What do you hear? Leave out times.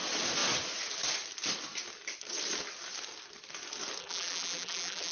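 Plastic packaging bag rustling and crinkling as it is handled and opened, with a few sharper crackles along the way.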